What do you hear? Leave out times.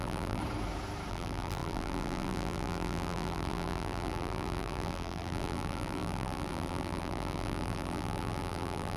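Engine of a heavy machine running steadily while it carries a truck's rear axle assembly slung on chains.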